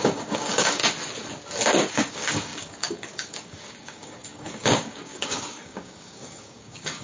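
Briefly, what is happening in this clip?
A cardboard box being cut open with scissors and unpacked by hand: irregular rustling, scraping and knocks of cardboard and packaging.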